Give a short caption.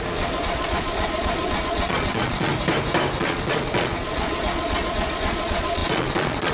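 Hammer blows on a red-hot steel bar lying on an anvil during hot forging.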